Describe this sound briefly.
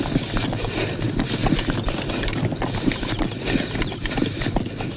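A group of soldiers running hard, a dense patter of footfalls and rattling equipment over a low steady hum.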